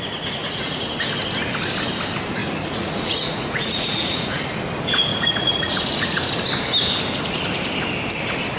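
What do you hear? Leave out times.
Birds singing and chirping, with short trills and whistled notes over a steady outdoor hiss.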